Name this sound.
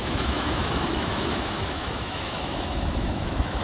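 ocean surf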